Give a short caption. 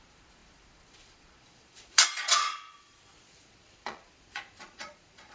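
Long threaded metal rods being screwed by hand into a flat-pack table frame: light, regular ticking as a rod turns in its socket.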